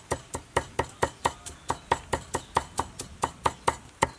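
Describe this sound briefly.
Cleaver chopping garlic on a wooden chopping block.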